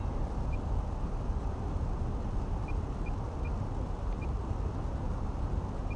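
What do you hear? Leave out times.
Wind rumbling on the camera microphone, a steady low noise, with faint, short high chirps scattered through it.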